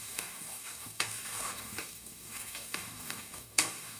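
Wooden spatula stirring and scraping a thick masala paste frying in oil in a stainless steel kadai, over a light sizzle. A few sharp knocks of the spatula on the pan stand out, the loudest about three-quarters of the way in and another just before the end. The paste is fried down, with oil separating at the edges.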